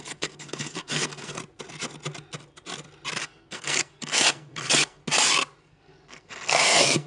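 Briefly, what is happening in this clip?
A plastic card scraping thick, soft frost off the inside wall of a freezer in quick rasping strokes.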